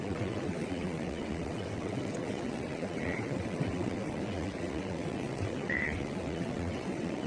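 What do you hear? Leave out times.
Steady outdoor night ambience.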